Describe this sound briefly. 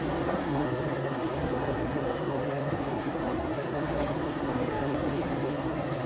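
Diesel locomotives, an MLW MX627 and an ALCo DL532, idling steadily at a standstill.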